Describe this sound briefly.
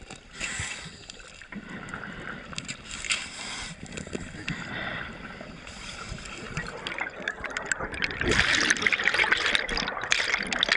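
Scuba diver's breathing heard underwater.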